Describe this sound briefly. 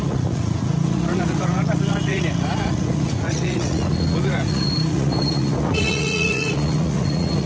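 Street traffic heard from a moving vehicle: continuous vehicle and road noise.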